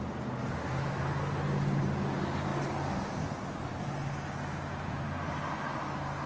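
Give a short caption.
A motor vehicle engine running steadily with a low hum, over traffic noise.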